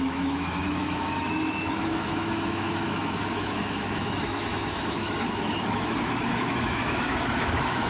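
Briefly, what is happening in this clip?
Wheel loader's diesel engine working under load as it lifts a heavy boulder in its bucket.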